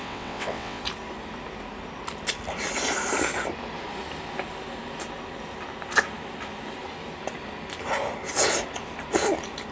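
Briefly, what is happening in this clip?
Eating sounds.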